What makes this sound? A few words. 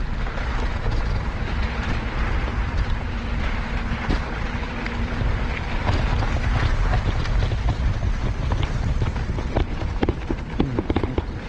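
wind noise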